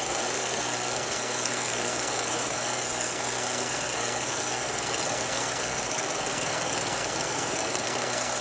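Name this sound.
generator engine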